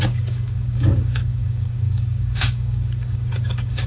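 A few faint, scattered clicks and ticks of fingers picking at the tape on a plastic spool of thin green ribbon, over a steady low hum.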